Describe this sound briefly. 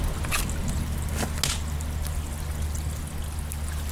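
Campfire of pallet-wood offcuts crackling, with several sharp pops of the burning wood over a steady low rumble.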